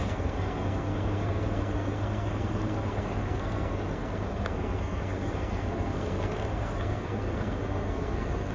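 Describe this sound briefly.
Jeep Gladiator Rubicon engine working as it crawls up a steep dirt hill.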